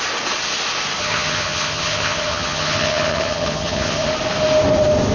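Oxyacetylene cutting torch cutting through half-inch steel plate, its cutting-oxygen jet a loud steady hiss with the tip held about three-quarters of an inch off the work. A steady whistle comes in about two and a half seconds in.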